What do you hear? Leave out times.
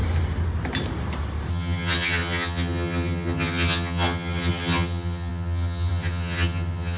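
Scattered metallic clicks and clinks as the parts of a motorcycle front shock absorber are handled and refitted around its new coil spring, over a low steady hum.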